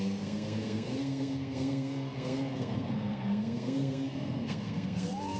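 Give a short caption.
Several demolition-derby minivan engines revving up and down as the vans maneuver and push against each other on a dirt arena floor.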